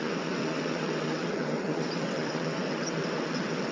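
Steady outdoor rushing noise with no single clear source, holding at an even level, with a few faint brief chirps high up.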